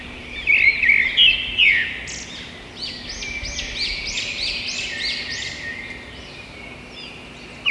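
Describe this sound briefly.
Small birds chirping in busy bursts of quick high twitters, with quieter stretches of scattered calls between.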